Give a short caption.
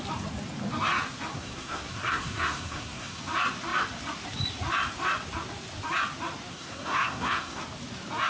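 Birds calling in quick runs of two to four short notes.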